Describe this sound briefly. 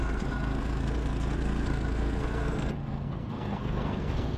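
Off-road go-kart's small engine running as the kart is driven over a dirt trail.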